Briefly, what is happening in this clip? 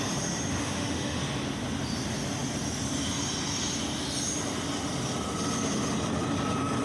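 Double-stack intermodal container train rolling past close by: a steady rumble and rattle of steel wheels on rail, with thin, high wheel squeals coming and going.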